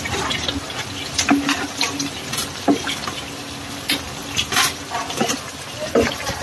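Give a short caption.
Plastic spoon stirring a thick tomato-sauce stew of chicken and vegetables in a nonstick frying pan. Irregular soft clicks, knocks and wet stirring sounds come through.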